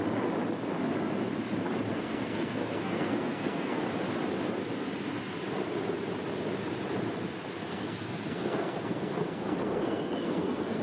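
Loud, steady rushing noise of the seashore: wind on the microphone and surf, swelling and easing only slightly.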